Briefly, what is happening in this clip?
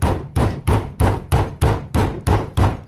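A food can used as a meat mallet pounding chicken breast in a plastic zip bag on a granite countertop.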